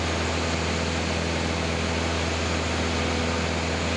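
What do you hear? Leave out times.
Cessna light aircraft's piston engine and propeller heard from inside the cabin in cruise, a steady loud drone with a low hum and a wide rushing noise.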